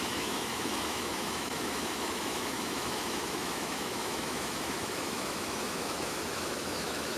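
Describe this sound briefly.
Small waterfall: clear spring water rushing steadily over a low cascade into a river, a loud, even sound of falling water.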